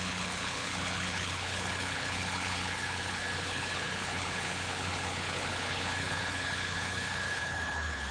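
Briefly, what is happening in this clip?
Two diesel tractor engines, a John Deere 5050D and a Mahindra Arjun 605, running hard and steady under heavy load as they pull against each other in a tug-of-war.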